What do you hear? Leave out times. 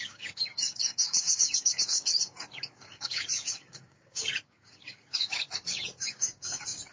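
A flock of budgerigars chirping and chattering in quick, overlapping, high-pitched notes.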